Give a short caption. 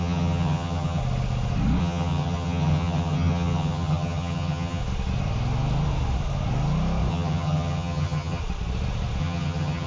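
Moto Guzzi V85 TT's air-cooled transverse V-twin being started through its exhaust. A few clicks come first.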